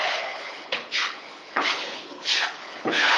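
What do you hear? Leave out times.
A hand sweeping over fiberglass mesh tape to press it flat onto a wallboard seam.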